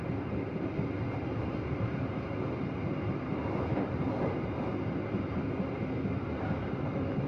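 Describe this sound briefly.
Passenger train running at speed, heard from inside a carriage: a steady rumble of wheels on the rails and the moving coach.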